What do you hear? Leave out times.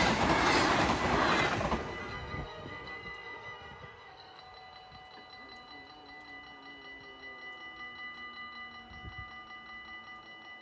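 Dutch level-crossing warning bell ringing in a rapid, steady pattern.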